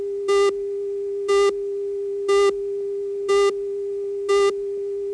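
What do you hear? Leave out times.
Line-up tone on a TV program tape's leader.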